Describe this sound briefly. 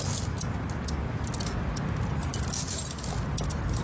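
Steel studded ATV tire chains clinking and jangling in irregular bursts as the links are handled and the hooks are fastened on the tire.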